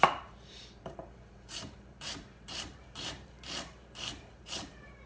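Chef's knife chopping an onion on a wooden cutting board: one sharp knock of the blade on the board, then a steady run of softer slicing strokes, about two a second.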